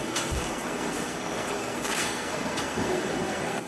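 Items being handled at an open dishwasher: a few light clicks and a soft knock, then a brief, louder scrape about two seconds in.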